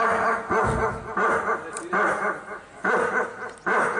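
A person imitating a dog barking into a microphone with hands cupped over the mouth: about six barks, one roughly every three-quarters of a second.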